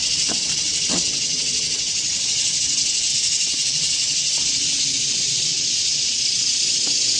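A steady, high-pitched buzzing drone of an insect chorus in the woods, unbroken throughout. A couple of soft knocks come in the first second and a half.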